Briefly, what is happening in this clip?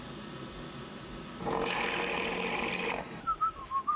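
Power drilling on a spruce cabinet door. A drill press runs.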